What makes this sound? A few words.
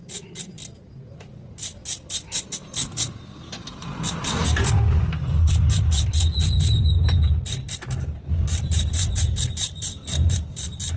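ratchet wrench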